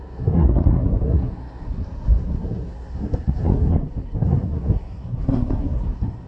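Wind buffeting the microphone, a low rumble that comes and goes in irregular gusts.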